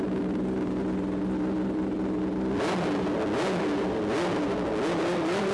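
Kawasaki Ninja ZX-10R inline-four running through a full-system Arrow aftermarket exhaust, very loud. It idles steadily, then about two and a half seconds in it is revved with a series of quick throttle blips.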